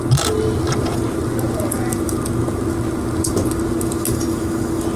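Lego bricks being handled and pressed together: a few light, scattered plastic clicks, with a sharper knock near the start, over a faint steady hum.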